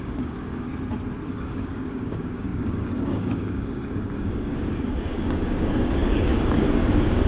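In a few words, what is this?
ambience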